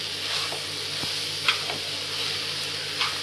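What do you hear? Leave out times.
Instant noodles sizzling in a non-stick kadai while a spatula stirs and tosses them, with a few short taps and scrapes of the spatula against the pan. A steady low hum runs underneath.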